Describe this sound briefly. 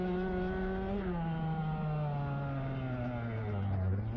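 Dirt bike engine running under throttle while riding.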